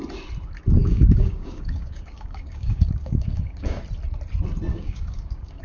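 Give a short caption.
Small submersible fountain pump throwing up a bubbling jet of water that splashes and trickles back into a shallow metal tray. Irregular low rumbles come and go over it.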